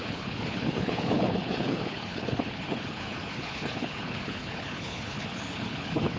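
Freight train of covered hoppers and boxcars rolling past: a steady rumble of wheels on rail with scattered knocks, two sharp ones near the end.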